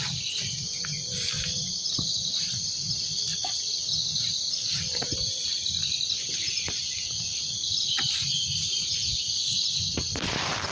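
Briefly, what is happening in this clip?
Insects chirping steadily in the background as a high, pulsing trill.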